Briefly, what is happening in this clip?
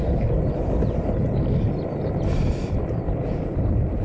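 Longboard wheels rolling over asphalt, a steady rumbling noise, with wind buffeting the microphone.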